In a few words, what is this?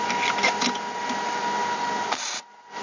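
welder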